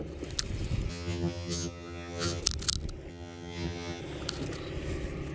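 Steady low wind and water noise around a kayak, with irregular sharp clicks and rattles as a spinning reel is wound and the rod handled. A short grunt right at the end.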